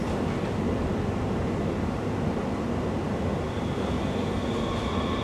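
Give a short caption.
Muni Metro light-rail train running in the underground station: a steady rumble.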